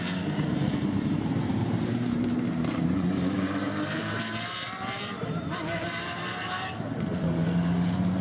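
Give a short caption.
Rally car engines running hard on a tarmac course, revving up in rising sweeps and dropping back between them.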